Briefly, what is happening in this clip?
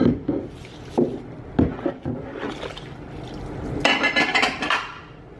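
Ceramic bowls and plates knocking and clinking as they are hand-washed in a stainless steel sink of soapy water: a handful of separate knocks.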